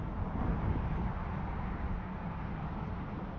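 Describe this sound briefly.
Wind rumbling on the microphone over open water: a steady, wavering rumble with no distinct events.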